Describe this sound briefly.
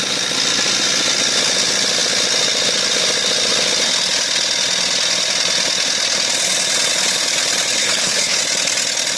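An 8 hp single-cylinder four-stroke gas engine converted to steam, running steadily with a rapid, even beat while it drives a belted induction motor as a grid-tied generator. Its exhaust steam jets out with a loud, steady hiss.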